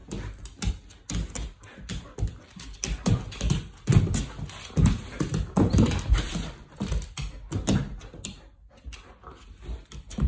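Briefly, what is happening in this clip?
Two dogs play-fighting, making dog vocal noises amid quick scuffles.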